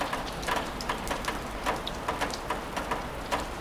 Moscow, Granatnyy side-street - Spring Thaw
Early spring, Thaw, Dripping water